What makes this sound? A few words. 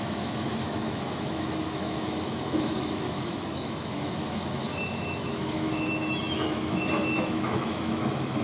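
reversing alarm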